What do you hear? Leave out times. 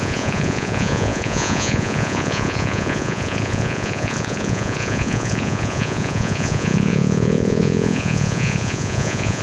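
Motorcycle on the move: a steady rush of engine, road and wind noise.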